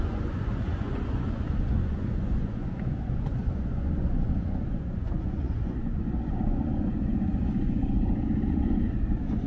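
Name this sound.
road traffic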